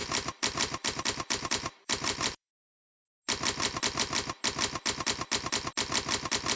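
Manual typewriter keys striking in rapid runs, several strikes a second, in two bursts with a pause of about a second between them; the typing stops shortly before the end.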